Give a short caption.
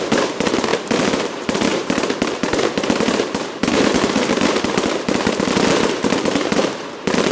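Long strings of firecrackers going off in a fast, continuous crackle, with a few brief breaks between strings.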